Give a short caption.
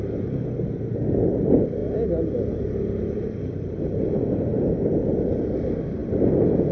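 Motorcycle riding slowly with its engine running and wind buffeting the microphone, a continuous low rumble that grows louder in two stretches.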